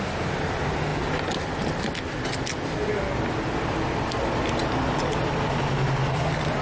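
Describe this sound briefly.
Muffled rubbing and handling noise from a phone held against a cotton tank top, over a loud, steady low hum.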